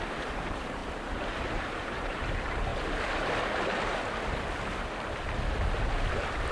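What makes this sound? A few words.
waves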